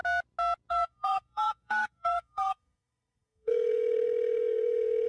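Telephone keypad tones: about nine quick two-tone beeps, a different pair of pitches for each key, about three a second. After a short pause comes a steady telephone tone lasting about two seconds.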